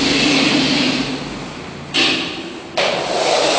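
Wide brush swishing and scraping over a wooden parquet floor as wet floor finish is spread, with louder strokes starting suddenly a little past halfway and again about two and a half seconds in.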